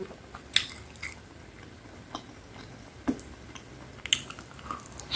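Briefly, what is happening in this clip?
Close-miked biting and chewing of a pizza slice, with irregular crisp crunches and wet mouth sounds.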